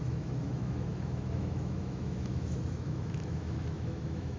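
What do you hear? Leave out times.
MAZ-105 city bus heard from inside while under way: a steady engine drone and road rumble.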